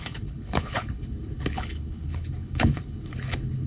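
Panini Prizm basketball cards being handled and flipped through in a stack: faint sliding and a few soft clicks of card on card, the loudest a little under three seconds in.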